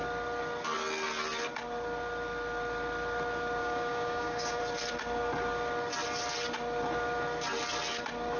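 Jointer running with a steady whine while its cutter head shaves a flat face on a small log pushed across the bed. The cuts come as several short bursts of cutting noise, each about half a second to a second long, with a few sharp clicks between them.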